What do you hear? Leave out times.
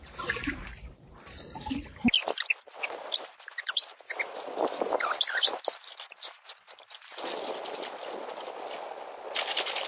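A person wading into a river, water splashing and sloshing around his legs.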